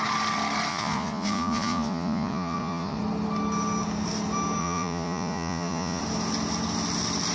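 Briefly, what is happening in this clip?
John Deere 333G compact track loader with an MH60C mulching head running hard.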